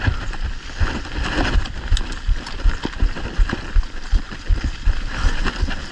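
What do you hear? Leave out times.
Mountain bike riding over a dirt singletrack: steady tyre noise on dirt and dry leaf litter with frequent small rattles and knocks from the bike over bumps, under a low wind rumble.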